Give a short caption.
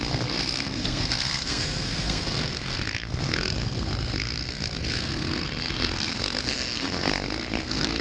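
Several motocross bikes racing on a dirt track, their engines revving up and easing off over and over as they take the jumps and bends.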